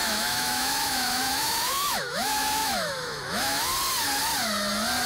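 FPV quadcopter's electric motors and propellers whining in flight. The pitch and level drop sharply twice, about two seconds in and again just after three seconds, then climb back.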